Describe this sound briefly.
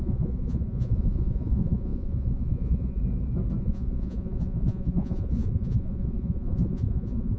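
Passenger train running along the track, heard from inside the carriage: a steady low rumble with scattered light clicks and rattles.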